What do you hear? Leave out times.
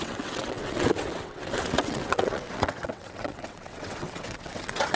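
Rummaging through trash: irregular rustling, crinkling and clattering of plastic bags, cardboard and loose objects being pushed aside and pulled out.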